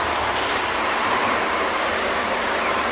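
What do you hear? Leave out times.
Street traffic: a vehicle passing close.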